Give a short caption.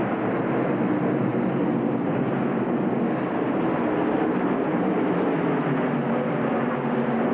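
A full field of NASCAR Winston Cup stock cars running their pushrod V8 engines at full throttle after the green flag, a dense wall of engine sound.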